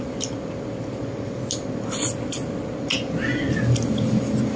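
Close-up eating sounds: chopsticks and a spoon clicking against the plate as meat is picked off a bone, with soft chewing and mouth noises. The clicks come singly and irregularly, about half a dozen of them.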